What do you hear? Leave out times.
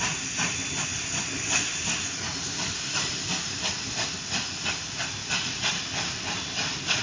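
Steam locomotive 5917, a D59 class 2-8-2, pulling away with its train: a loud, steady hiss of escaping steam over regular beats that quicken as it gathers speed.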